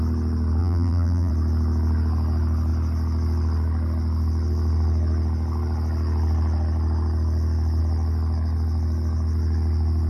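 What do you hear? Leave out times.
A small fishing boat's engine running steadily under way at speed, a low droning hum that does not change. Insects chirp in a high band over it.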